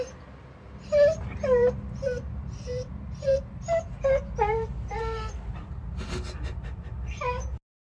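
A Japanese Akita Inu whining and moaning in a string of about a dozen short, pitched calls, some sliding in pitch.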